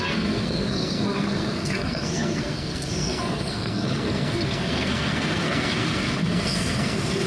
Dubrovnik, July 1992, washing the pavement after 9 months of siege - Stradun, 1992, water finally
main street of old Dubrovnik, voices of inhabitants, swallows, city-tower bells, voices of workers openning access to water, jet of water